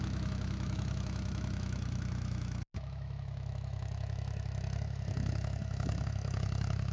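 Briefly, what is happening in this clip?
Mahindra 275 DI tractor's three-cylinder diesel engine running steadily while pulling a cultivator through dry soil.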